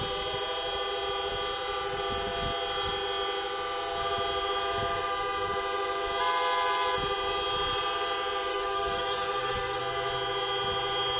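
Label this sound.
car horn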